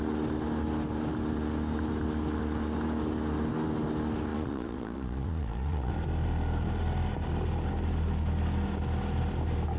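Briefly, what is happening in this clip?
Small fishing boat's engine running steadily at a constant pitch.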